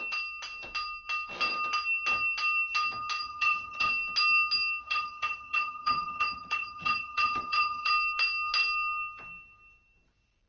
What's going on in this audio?
Sound effects > Other
Glass applause 9 (too many footsteps noise)
individual, FR-AV2, stemware, clinging, Rode, applause, Tascam, indoor, solo-crowd, wine-glass, person, XY, cling, single, glass, NT5